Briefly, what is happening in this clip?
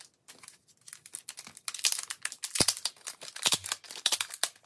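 A crinkly plastic snack-bag-style album pouch being handled and torn open: bursts of rustling, crinkling and tearing with small clicks, broken by short pauses and a few light knocks.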